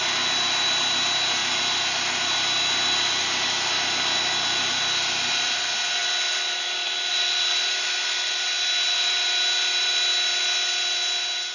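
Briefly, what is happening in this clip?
Cessna 152's four-cylinder Lycoming O-235 piston engine running steadily at low power on the ground, propeller turning.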